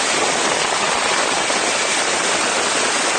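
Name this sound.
wind noise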